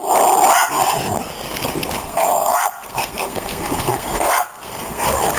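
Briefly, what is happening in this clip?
Miniature schnauzers and a Weimaraner play-fighting.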